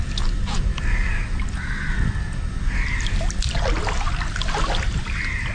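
Crows cawing several times, short calls a second or more apart, over water sloshing and swishing as someone wades through floodwater.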